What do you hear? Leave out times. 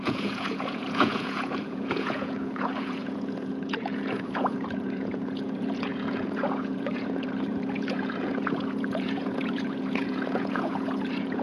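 Paddling a skin-on-frame kayak: the wooden paddle blade dips and drips, with small splashes and water running along the hull. Wind buffets the microphone, and a steady low hum runs underneath.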